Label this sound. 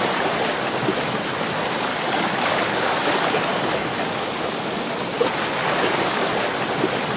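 waves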